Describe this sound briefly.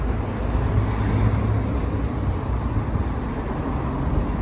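Road traffic by a street, with a steady rumble of cars.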